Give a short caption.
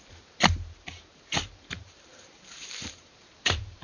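A shovel chopping and digging into sandy forest soil: irregular sharp strikes, some with a dull thud, between scraping, tearing noise as earth and roots give way.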